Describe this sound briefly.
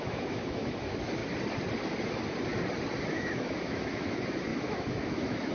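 Sea surf breaking and washing over rocks along the shore: a steady, continuous rush of water that swells and churns.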